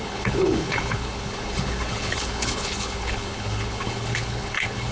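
A handful of light, irregular clicks and taps as the side cover is fitted onto the body of an Okuma Komodo SS baitcasting reel.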